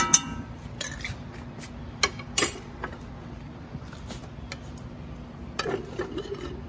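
A utensil clinking against a glass jar and a cast-iron skillet as coconut oil is scooped into the pan: a quick cluster of ringing clinks at the start, then a few scattered taps and knocks.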